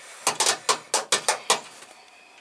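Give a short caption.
Irregular sharp clicks and knocks of things being handled: a few scattered ones.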